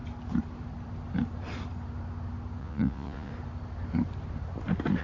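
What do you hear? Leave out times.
A young spotted pig grunting as it roots and forages. The grunts are short and scattered.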